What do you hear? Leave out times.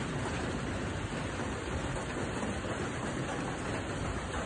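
Steady rain falling: an even hiss with small scattered drop taps.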